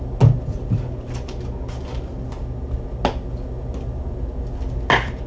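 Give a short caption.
Scattered light clicks and taps of trading cards and packs being handled on a tabletop.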